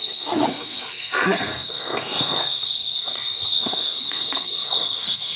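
Steady high-pitched chorus of insects in the riverside vegetation, with scattered rustles and a few sharp clicks from fishing gear and bags being handled, the loudest click near the end.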